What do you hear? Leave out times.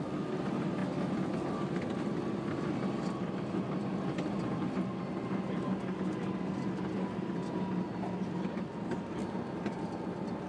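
Cabin noise of a Velocity canard pusher aircraft landing: a loud, steady engine and propeller drone on final approach.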